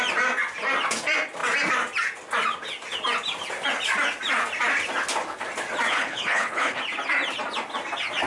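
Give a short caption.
A flock of young Rhode Island Red chickens peeping and clucking, with many short, high calls overlapping without a break.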